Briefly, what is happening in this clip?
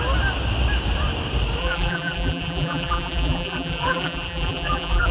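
Many short overlapping bird calls, a distant flock calling, over a steady high-pitched drone.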